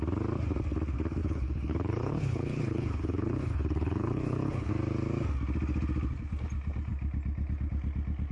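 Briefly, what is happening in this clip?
Sport quad (ATV) engine run hard on sand, its pitch rising and falling with the throttle.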